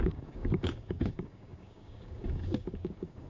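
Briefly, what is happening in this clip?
Handling noise from the camera being moved and repositioned.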